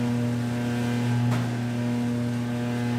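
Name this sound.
machine hum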